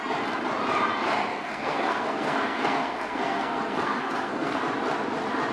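Indistinct crowd chatter and distant voices in a sports arena, a steady background din with no single sound standing out.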